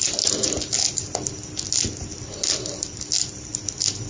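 A hand squeezing and mixing thick, coarse banana-flower vada batter in a steel bowl, then pressing a portion into a ball: a faint, uneven run of short, soft wet sounds, several a second.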